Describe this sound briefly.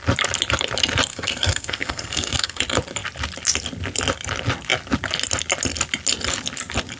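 Close-miked chewing of raw silver pomfret (butterfish) sashimi: a dense, continuous run of wet clicking and crackling mouth sounds.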